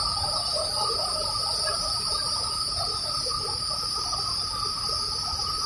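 Insects trilling steadily, two even high-pitched tones, over the low rush and churning of foamy river rapids below a waterfall.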